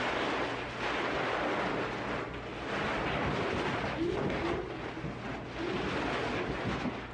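A large area rug being flipped, shaken out and dragged across a hardwood floor: a series of heavy swishing, rustling surges, one every second or so.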